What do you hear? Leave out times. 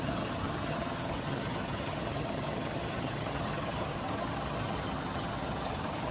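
Nissan Civilian minibus's diesel engine idling steadily.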